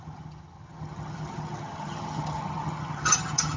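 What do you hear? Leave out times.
Steel wrenches clinking and tapping against metal as they are worked on the battery terminals, set down on the tractor's sheet-metal engine shroud and picked up again.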